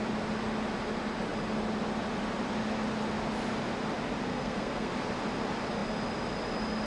at the entrance of the station, tickets-printing machines, minimetrò passing nearby, people going inside the station.
Perugia, Italy, 23 May 2014, ~14:00